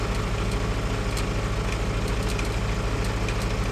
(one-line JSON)
{"title": "berlin: liberdastraße - the city, the country & me: generator", "date": "2010-08-20 01:37:00", "description": "generator at a construction site of a combined sewer\nvarious distances between recorder and generator\nthe city, the country & me: august 20, 2010", "latitude": "52.49", "longitude": "13.43", "altitude": "43", "timezone": "Europe/Berlin"}